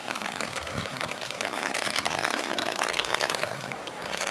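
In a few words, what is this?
ambient noise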